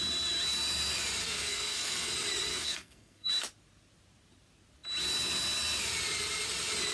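Cordless drill boring holes in a wooden board: two runs of about three seconds each with a steady motor whine, with a brief squeeze of the trigger between them.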